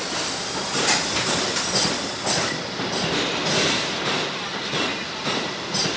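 R62A subway train pulling out of a station and running close past: a steady rumble of the cars with wheels clacking over rail joints.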